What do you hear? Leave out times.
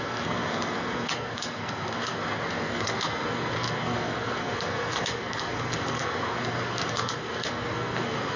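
Small irregular plastic clicks and taps from a 2x2 puzzle cube being handled and turned over in the hands, over a steady low hum of room noise.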